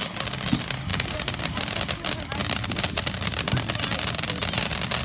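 Fountain firework spraying sparks: dense, rapid crackling over a steady hiss.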